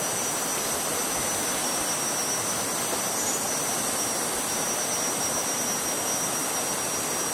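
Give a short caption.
Outdoor insects, such as crickets, keeping up a continuous high, steady trilling over an even background hiss.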